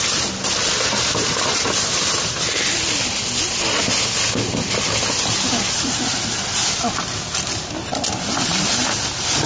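Plastic bags rustling and crinkling as gloved hands rummage through bagged trash, with irregular crackles and scrapes throughout.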